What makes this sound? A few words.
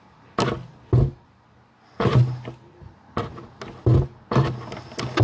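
handling noise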